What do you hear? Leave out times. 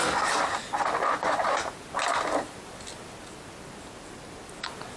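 Rustling and clicking of packaging and small metal parts being handled while lever protectors are taken out of their box.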